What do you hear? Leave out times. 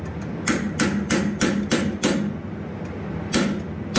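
Hammer blows on a hand-held fuller driven into hot steel clamped in a vise.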